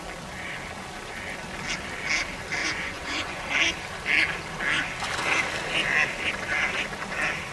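Mallards quacking: a quick run of about fourteen short quacks, two to three a second, starting about two seconds in and stopping about a second before the end.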